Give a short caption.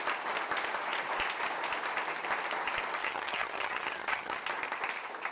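Audience applauding and clapping.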